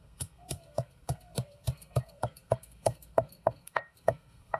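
Stone pestle (nora) pounding whole garam masala spices on a flat stone grinding slab (shil), with steady sharp knocks of stone on stone about three and a half times a second and a quicker cluster of hits near the end.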